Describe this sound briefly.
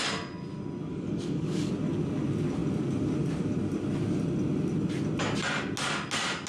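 Hand hammer striking a red-hot steel axe head clamped in a leg vise, forging it by hand.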